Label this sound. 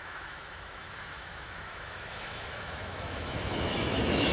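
train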